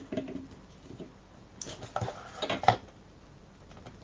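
Hard plastic clicks and knocks as a Noblechairs Legend gaming chair's adjuster handle is handled and pushed onto its rod under the seat, a compression fit. A few light clicks come first, then a cluster of sharper knocks about two to three seconds in.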